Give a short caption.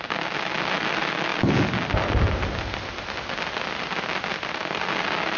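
Fireworks display.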